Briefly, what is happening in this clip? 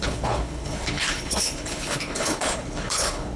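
Small clear plastic zip-lock bag crinkling as it is handled and opened, with the small screws and Allen wrenches inside clinking against each other in scattered clicks.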